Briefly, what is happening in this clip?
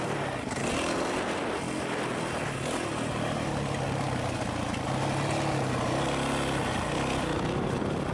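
Yamaha YZ450F motocross bike's single-cylinder four-stroke engine running under load, revving up and down with the throttle, mixed with wind noise.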